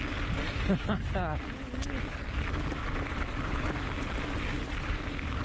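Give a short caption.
Wind rushing over a handlebar-mounted camera mic, with the tyres of an electric full-suspension mountain bike rolling fast over a gravel singletrack and a steady faint hum underneath.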